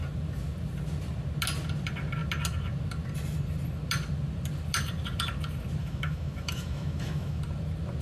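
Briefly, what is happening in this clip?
Open-end wrench clinking and clicking against the steel mounting bolts and nuts of a motorized bicycle's rear drive sprocket as they are tightened, with scattered sharp clicks.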